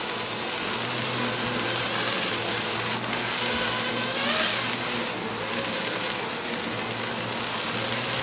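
Small FPV racing quadcopter's motors and propellers buzzing as it lifts off and flies, the hum wavering slightly with the throttle, over the steady hiss of a hose spray falling like rain.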